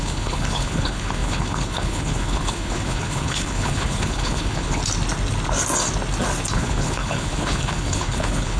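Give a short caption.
Close-miked eating sounds: a cooked tiger prawn's shell crackling and clicking as it is bitten and peeled apart by hand, with chewing.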